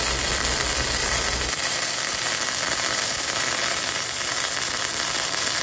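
Arc welding on aluminum sheet: a steady sizzling hiss from the welding arc as a fender panel is tacked in place.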